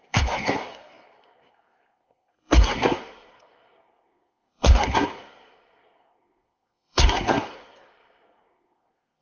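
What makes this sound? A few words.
gunshot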